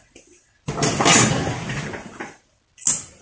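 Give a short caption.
Makeup products being handled on a table.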